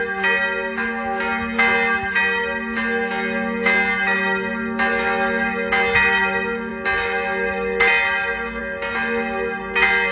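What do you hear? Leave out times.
Swinging church bell ringing for a service.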